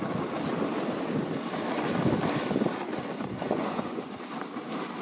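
Snowboard sliding and carving over packed snow, a continuous scraping hiss that swells and eases with the turns, with wind on the microphone.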